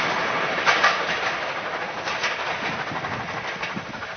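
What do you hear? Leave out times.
A passenger train receding into the distance, its rumble fading steadily while its wheels click over rail joints a few times.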